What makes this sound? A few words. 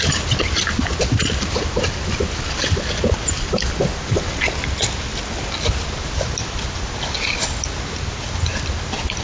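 dog footsteps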